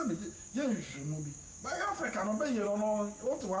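A man talking, over a steady high-pitched tone that runs unbroken underneath.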